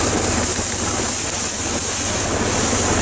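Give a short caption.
ATV engine running steadily while its tyres paddle through deep river water, churning and splashing as the quad floats across.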